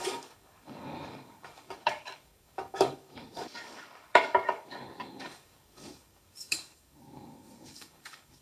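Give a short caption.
Bonsai pot being fitted with mesh by hand: irregular clinks, taps and rustling.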